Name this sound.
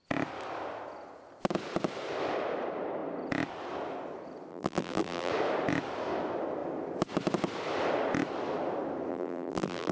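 firework cake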